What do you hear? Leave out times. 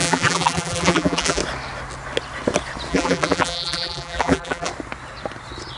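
A puppy biting and shoving a brown plastic 1.5-litre bottle about on grass.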